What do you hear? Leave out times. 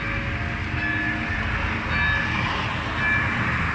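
Church bells of St. Gerard's Catholic church in Vršac pealing: several bells of different pitch swinging and striking in an overlapping, uneven rhythm, each stroke ringing on. A steady low rumble runs underneath.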